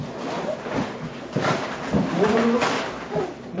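Cardboard shipping box being pulled open and handled by hand: rustling cardboard with a couple of louder tearing rips. A small child makes short cooing, babbling sounds over it.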